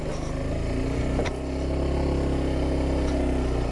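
Motorcycle engine running steadily at low speed close by, with a single short knock about one and a half seconds in, after which the note runs smoother.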